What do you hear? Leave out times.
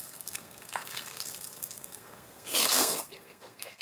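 Small wet clicks of sauce-coated gan-jjajang noodles being lifted with chopsticks.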